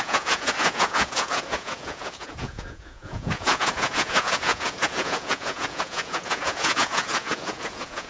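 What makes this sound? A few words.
footsteps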